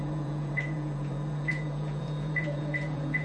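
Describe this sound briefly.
Steady low electrical hum, with about seven short, high beeps at irregular intervals.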